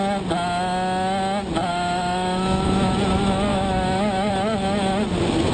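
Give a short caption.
Shifter kart's two-stroke engine at speed.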